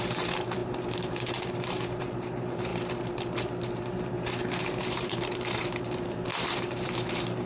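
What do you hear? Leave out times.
Clear plastic sleeve crinkling and rustling as a sticker sheet is worked out of it, with scattered sharp crackles.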